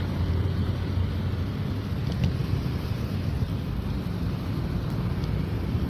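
Steady low rumble of outdoor street ambience: wind buffeting the microphone over distant road traffic.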